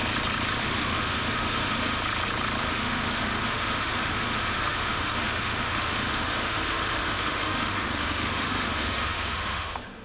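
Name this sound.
diesel engine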